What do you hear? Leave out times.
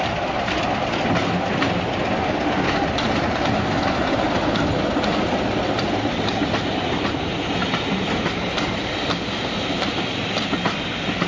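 A diesel locomotive hauling a train of coaches passes close by.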